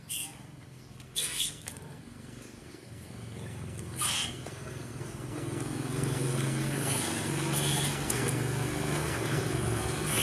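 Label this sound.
engine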